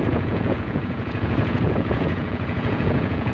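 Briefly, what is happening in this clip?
Engine of a motorized bangka outrigger boat running steadily under way, with water rushing along the hull.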